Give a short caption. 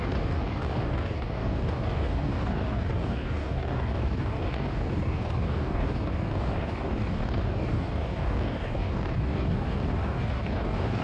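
1967 Triumph Daytona T100R's 500cc parallel-twin engine running under way on the road.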